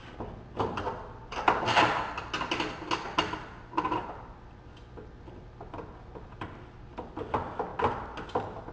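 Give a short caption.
Plastic and metal clicks, knocks and rattles as a Can-Am Maverick's front bumper and its plastic trim pieces are worked into place against the skid plate and frame, coming in irregular clusters with short pauses between.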